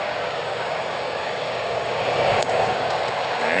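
Steady ballpark crowd noise, with a single sharp pop about two and a half seconds in: a pitch smacking into the catcher's mitt on a swinging strikeout.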